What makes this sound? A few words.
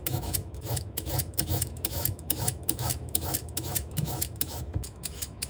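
knife and peeler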